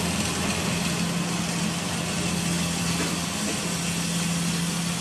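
Rice combine harvester's engine and threshing machinery running steadily under load while harvesting, a constant low hum over a broad mechanical rush.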